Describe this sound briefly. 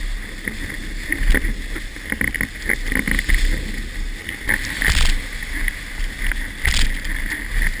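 Water rushing and splashing past a windsurf board at speed, with wind buffeting the boom-mounted camera's microphone.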